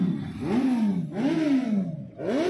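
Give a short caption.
Motorcycle engine revved repeatedly in quick throttle blips.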